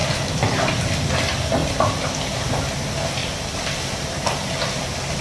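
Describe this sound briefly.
Sugar-glazed shredded pork frying in hot oil in a stone-coated wok, a steady sizzle, being deep-fried to make it crisper. A wooden spatula stirs and scrapes against the pan.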